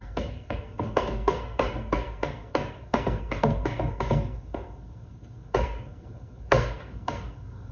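Plastic squeegee swiped in quick short strokes over wet paint protection film on a car's mirror cap, about four strokes a second for five seconds, then a few slower strokes near the end. It is pushing out the slip solution and air bubbles to lay the film down.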